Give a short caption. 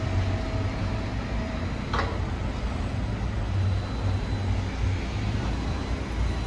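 Street traffic: a steady low rumble of vehicles on the road.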